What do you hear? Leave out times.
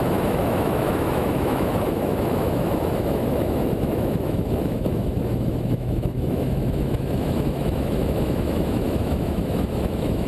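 Steady, loud rush of wind and road noise at speed, mixed with the 2004 Mini Cooper S's supercharged four-cylinder engine.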